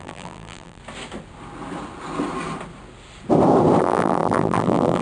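Hand cutter drawn along a sheet-metal brake, slicing a strip off painted sheet metal: light scraping at first, then a loud grating scrape that starts suddenly about three and a half seconds in and lasts a second and a half.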